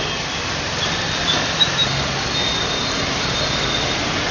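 Steady street traffic noise, a continuous low rumble of vehicles.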